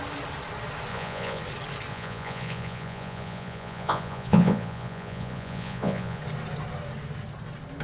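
Mutton karahi curry simmering in a nonstick wok, a steady bubbling hiss after water has been added. A few short knocks come about halfway through.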